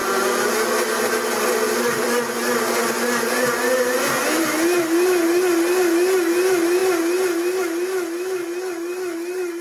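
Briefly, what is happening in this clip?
High-power countertop blender running on a banana, plant-milk and flax waffle batter, blending it until smooth.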